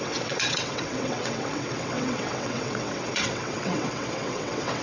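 Metal tongs clacking against a small metal steaming mold and the plate: a quick double clack about half a second in and a single sharper one about three and a half seconds in, over a low steady hiss from the steaming pot.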